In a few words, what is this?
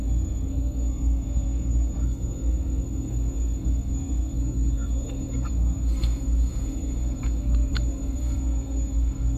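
room noise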